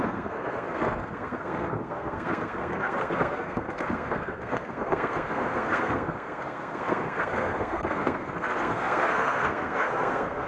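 River water rushing and splashing around a K1 racing kayak as it runs through choppy rapids, with wind buffeting the microphone.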